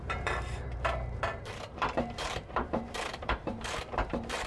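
Ratchet wrench clicking in short, irregular runs, about three or four clicks a second, as the bolt of an exhaust hanger bracket is tightened.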